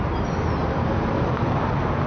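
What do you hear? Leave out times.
Street traffic.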